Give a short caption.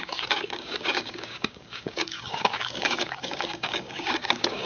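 Close-miked crunching of powdery refrozen ice cubes being bitten and chewed, a dense, near-continuous run of sharp crackling crunches.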